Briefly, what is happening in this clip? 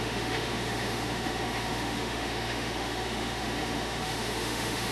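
Kubota U25 mini excavator's diesel engine running steadily while its hydraulic drive head turns a helical pier into the ground.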